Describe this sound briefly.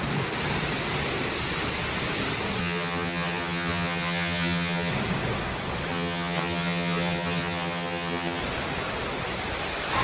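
WashTec SoftCare Bravo rollover car wash running through its programme: a steady rushing of spray and machinery with a low motor hum underneath.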